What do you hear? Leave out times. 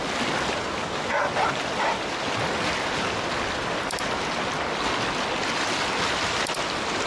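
Big Thompson River rushing steadily over rocks through rapids.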